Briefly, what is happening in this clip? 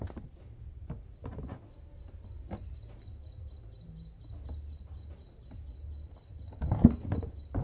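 Knocks and clunks of a Kubota HST hydraulic pump's metal housing being handled and turned over on top of a metal drum.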